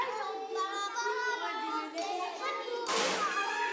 Saint-Maurice-lès-Charencey, France - Cantine de l'école
Ambiance à la cantine de l'école de Saint Maurice les Charencey, Zoom H6, micros Neumann
7 February 2014, 12:00